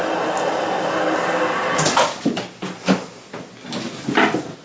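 A steady hum that cuts off about two seconds in, followed by a handful of sharp knocks and bumps, the loudest a little before the end.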